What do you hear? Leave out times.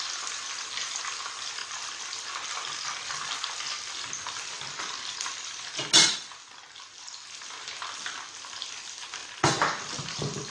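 Breaded pork schnitzel shallow-frying in hot oil in a pan: a steady sizzle and crackle.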